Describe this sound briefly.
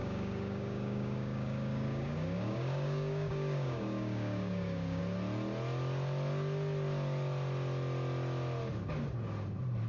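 LS-swapped Chevrolet squarebody pickup's V8 engine heard from inside the cab.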